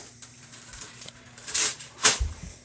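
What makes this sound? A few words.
clicking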